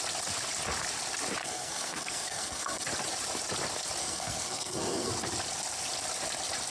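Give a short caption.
Thin streams of spring water trickling and splashing off a mossy rock ledge onto wet stones, a steady, faint splashing hiss with a few sharp clicks scattered through.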